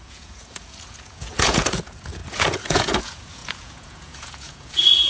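Hollow plastic toy vehicles knocking and clattering together as a toy bus is put into a cardboard box with them, in two bursts about one and a half and two and a half seconds in.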